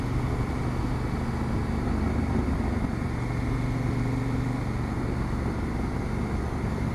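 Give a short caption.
Honda Africa Twin motorcycle engine running at road speed, with wind rush.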